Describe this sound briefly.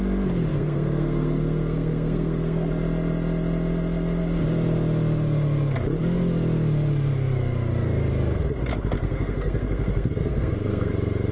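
Yamaha R3's parallel-twin engine through an Akrapovič slip-on exhaust, heard close up from the tail section while riding. The engine note climbs and drops back again and again as the bike pulls away, shifts and slows.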